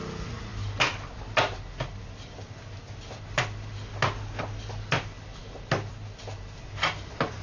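A thick stack of paper riffled briefly, then knocked edge-down on a wooden tabletop to square the sheets: about nine sharp knocks at uneven intervals. A steady low hum runs underneath.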